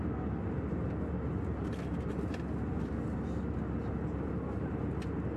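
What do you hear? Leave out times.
Steady cabin noise of an airliner in cruise flight: the even rush of engines and airflow, heard inside the cabin, with a few faint clicks.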